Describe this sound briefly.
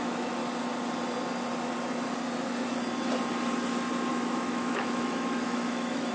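Steady machine drone: a constant low hum with a whirring noise over it and a few faint clicks and knocks.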